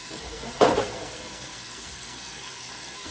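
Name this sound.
phone handling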